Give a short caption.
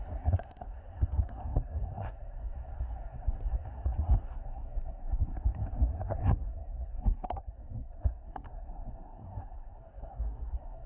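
Stream water heard through a GoPro's underwater housing: a muffled, rumbling flow with occasional sharp clicks and knocks.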